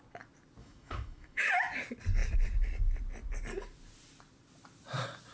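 Laughter in short scattered bursts, with a low rumble underneath partway through.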